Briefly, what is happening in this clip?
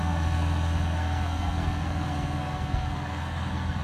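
Cat 299D compact track loader's diesel engine running steadily under load as it works a box blade across sand.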